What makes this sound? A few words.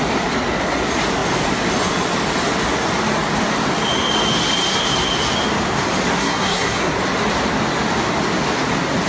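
subway train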